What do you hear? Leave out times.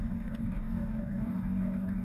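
Off-road vehicle engine running steadily under way, loud and close to the microphone, with only slight changes in pitch as it travels.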